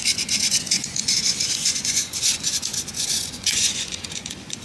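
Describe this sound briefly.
Craft knife blade cutting through a white polystyrene foam lunch-box tray: an irregular scratching and crackling that comes and goes with each stroke of the blade along the marked circles.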